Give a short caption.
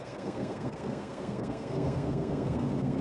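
Thunder.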